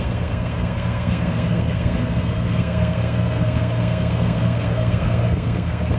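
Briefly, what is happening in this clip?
Kincaid 8-XP plot combine running steadily as it harvests a cereal plot: a steady engine drone with a faint steady whine from the machine above it.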